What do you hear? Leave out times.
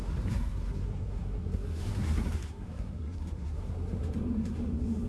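Scania diesel engine of an Alexander Dennis Enviro400 double-decker bus, heard from inside the moving bus: a steady low rumble with occasional knocks and rattles.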